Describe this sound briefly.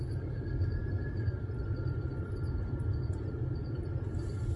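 Steady low outdoor rumble with faint, repeated high chirps and a few sharp clicks.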